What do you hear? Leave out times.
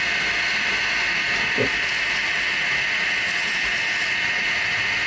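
Wood lathe running steadily, with a few short scratchy hisses as the tool cuts the spinning wood.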